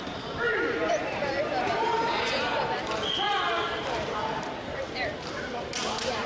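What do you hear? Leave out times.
Indistinct voices of spectators and coaches talking over one another in a large, echoing gym.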